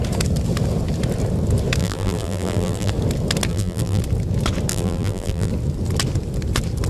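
Wood campfire crackling: a low steady rumble of flames with irregular sharp pops and snaps, two of them louder in the second half.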